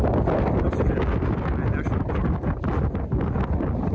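Strong wind buffeting the camera's microphone: a loud, uneven low rumble.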